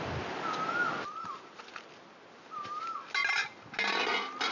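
A large steel kadai (wok) and its ladle clanking, with two loud metallic clashes that ring on, one about three and a half seconds in and one just after four seconds. A bird repeats a short whistled call about every second and a half.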